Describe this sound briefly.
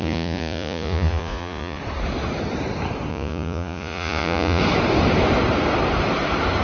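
Surf breaking on a sandy beach, with wind buffeting the microphone.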